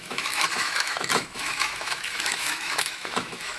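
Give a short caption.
Large auger bit boring through plywood: a continuous dry scraping and crackling of wood being cut, broken by many sharp clicks.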